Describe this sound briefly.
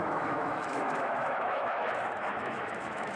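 Jet engines of a formation of Sukhoi Su-27 fighters passing overhead: a loud, steady jet roar with a shifting, swishing tone as the aircraft move across the sky.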